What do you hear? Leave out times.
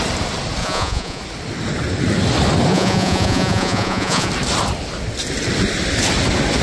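Small waves breaking and washing up over a shingle beach, swelling and easing in about three surges.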